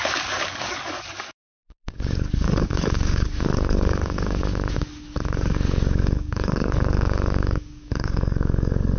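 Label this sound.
cat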